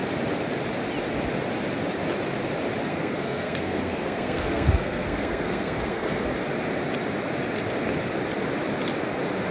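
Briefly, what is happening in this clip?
Bare feet stepping in wet mud.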